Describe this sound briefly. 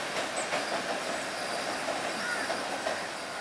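Passenger train carriages rolling over yard points and crossings: rapid clattering of wheels on rail joints and switch frogs.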